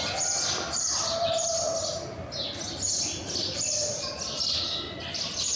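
Small birds chirping faintly in the background, a steady run of short, high, descending chirps about twice a second.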